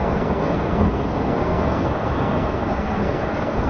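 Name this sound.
siren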